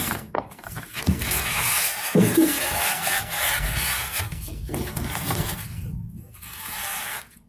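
Paper question sheets being handled, turned over and slid across a polystyrene foam board: a long rustling and rubbing of paper with a short break near the end.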